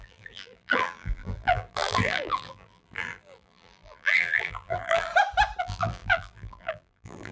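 Bursts of happy laughter from a baby and a woman, in short repeated pulses, the longest run about three and a half seconds in.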